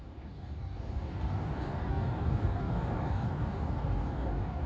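Steady low rumble of trains approaching on the rails, swelling over the first two seconds and then holding steady.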